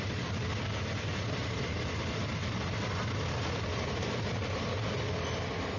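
Indian Railways passenger coaches rolling past at speed as the train accelerates out of the station: a loud, steady rumble of wheels on rail that eases slightly near the end as the last coach clears.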